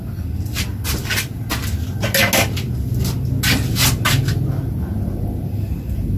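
Metal spoon clinking and tapping against a plastic tub and a ceramic bowl while scooping thick stew, a series of sharp clicks with the loudest pair about two and a half seconds in, over a low steady hum.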